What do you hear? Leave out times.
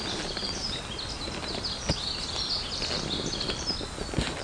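Small forest birds chirping continually, high-pitched, with a few scattered footsteps on the trail.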